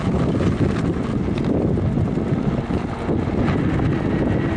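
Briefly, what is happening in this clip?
250 W 24 V brushed DC motor of a recumbent trike's friction drive, whining steadily as it drives its screw-studded roller against the tyre.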